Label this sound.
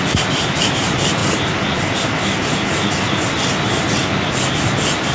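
pencil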